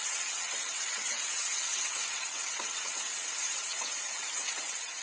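Diced tomatoes, onion and garlic sizzling in rendered pork fat in a frying pan, stirred with a wooden spatula. A few light taps of the spatula against the pan.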